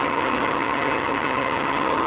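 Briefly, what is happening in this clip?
Millport Model 2S knee milling machine running, its 2 HP three-phase spindle motor giving a steady mechanical hum with a whine.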